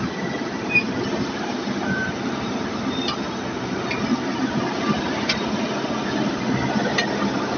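JCB 3DX backhoe loader's diesel engine running steadily while the backhoe arm digs, with a few sharp clicks scattered over it.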